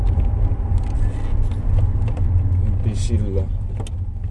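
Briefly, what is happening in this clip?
Steady low rumble of a car's engine and road noise heard from inside the cabin while driving, with a few light knocks.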